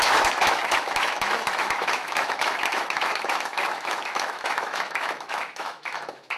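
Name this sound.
applause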